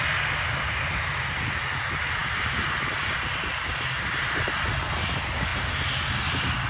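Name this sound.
aircraft engine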